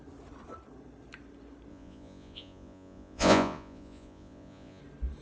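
A kitchen cabinet being shut with one short thud about three seconds in, over a faint steady hum and a few small handling ticks.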